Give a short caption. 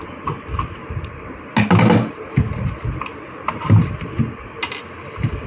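Hard plastic clicks and knocks as a refrigerator's plastic control housing is worked loose and handled.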